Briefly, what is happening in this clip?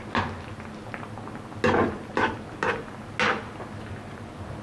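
A metal spoon stirring chicken pieces in a creamy sauce in a frying pan, clinking and knocking against the pan at irregular moments, some in quick clusters.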